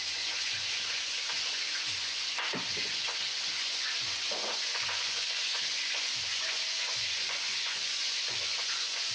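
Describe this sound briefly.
Shrimp frying in oil at about 120 °C in a Chinese wok, a steady dense sizzle as they are oil-blanched and stirred with chopsticks. A few light utensil knocks sound over it.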